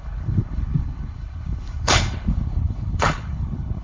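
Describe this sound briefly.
Sharp wooden knocks from a throwing hammer-axe and a wooden plank at a log-slice target.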